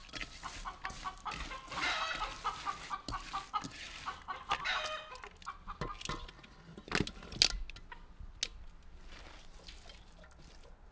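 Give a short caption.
Chickens clucking over and over.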